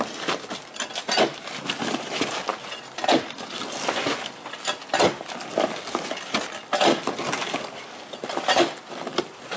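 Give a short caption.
Loose roofing gravel crunching and clinking as a layer of old gravel-covered roofing is peeled up and rolled over, with boots scuffing on the gravel. The crackling comes as a dense, irregular run of sharp crunches.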